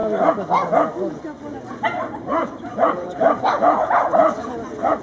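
A dog barking repeatedly in a rapid series of short barks, several a second, through an agility run.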